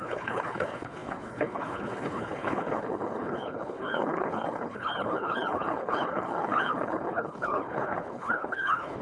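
Birds honking in a rapid run of short, arched calls, several a second, starting a few seconds in, over a steady rush of wind and water.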